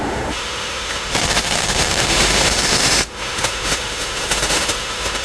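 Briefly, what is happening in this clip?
MIG wire-feed welder arc welding steel: after a steady hum.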